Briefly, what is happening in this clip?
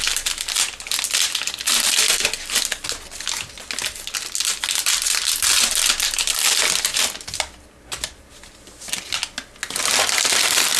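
Cellophane trading-card pack wrappers crinkling and tearing as packs are opened by hand, in irregular bursts.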